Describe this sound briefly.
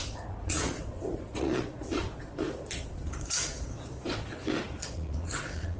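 Crunchy food being bitten and chewed close to the microphone.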